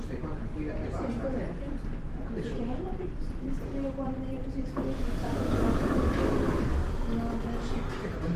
Ospedale di Cattinara, Trieste, Italy - corridor, emergency department
slide gates, spoken words, beds on wheels, steps ...